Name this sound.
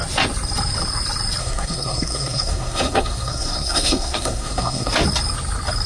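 chirp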